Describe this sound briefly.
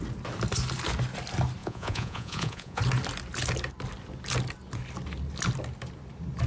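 Frozen slime being pressed and broken by hand.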